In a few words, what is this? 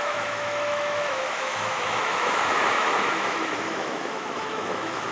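surf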